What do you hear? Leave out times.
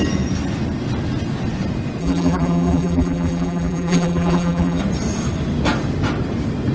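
A long string of empty railroad flatcars rolling past: a steady rumble and clatter of steel wheels on the rails.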